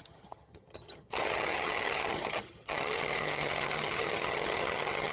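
Cordless impact wrench hammering a nut off a leaf-spring eye bolt, starting about a second in, stopping briefly, then running again.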